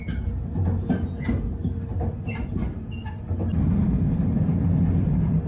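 A JR West 287 series electric train running along the line: a steady low rumble with repeated clacks from the wheels over the rails. The rumble grows louder about three and a half seconds in.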